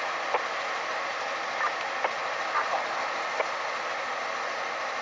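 Fire engine's diesel engine idling steadily in the station bay, with a few short light clicks over it.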